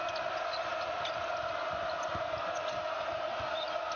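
A basketball being dribbled on a hardwood court, its short bounces heard over the steady noise of an arena crowd, with brief high-pitched squeaks scattered through.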